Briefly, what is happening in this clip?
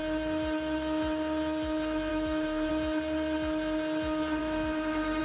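The EcubMaker TOYDIY2's CNC tool head spindle runs at speed with a steady, high whine while its engraving bit cuts into a perspex sheet.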